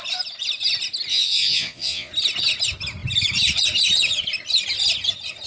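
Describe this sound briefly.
A person laughing in repeated bursts while two dingoes play chase.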